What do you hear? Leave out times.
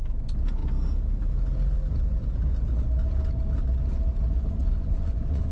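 Inside a car driving slowly over cobblestones: a steady low rumble of engine and tyres on the paving stones, with scattered sharp knocks and rattles.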